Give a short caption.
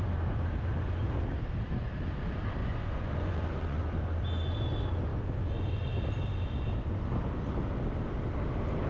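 Riding a motorcycle in street traffic.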